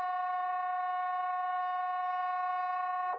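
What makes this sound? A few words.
alarm horn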